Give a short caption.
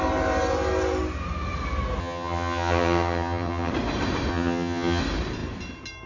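A diesel freight train passes close by.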